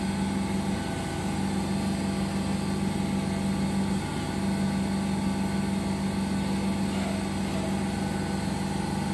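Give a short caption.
Small CNC wood lathe running: a steady motor hum with the tool cutting a spinning wooden spindle.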